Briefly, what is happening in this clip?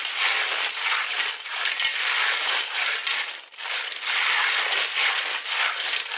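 Snails cooking in a hot pan. First come a couple of sharp clatters and some light scraping.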